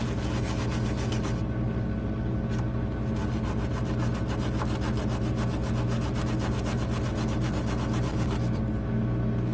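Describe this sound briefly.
Toothbrush bristles scrubbing a laptop motherboard wet with 91% isopropyl alcohol.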